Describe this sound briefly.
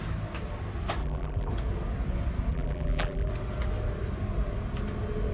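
Passenger train running, heard from inside the carriage: a steady low rumble with a few irregular sharp clicks as the wheels pass over rail joints and points.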